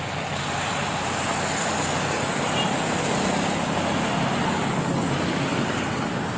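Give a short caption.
Outdoor road-traffic noise: motor vehicle engines running steadily.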